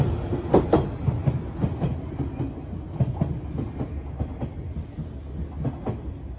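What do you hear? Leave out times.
JR West 117 series electric train running past, its wheels clicking over rail joints in a quick irregular series under a steady rumble.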